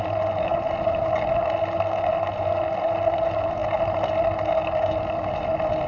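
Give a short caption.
Steady droning rush of riding noise, wind and tyres on asphalt, picked up by a camera mounted on a moving bicycle.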